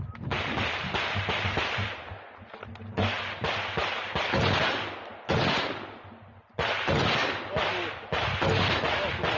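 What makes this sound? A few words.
gunshot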